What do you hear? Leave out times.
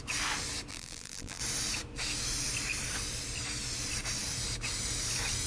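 Aerosol spray-paint can hissing as white paint is sprayed onto a cut-metal sign, in a run of short passes broken by many brief stops.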